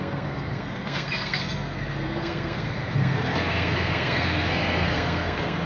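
Diesel engine of a Komatsu PC78UU excavator running with a steady low drone, jumping sharply louder about three seconds in as it takes load.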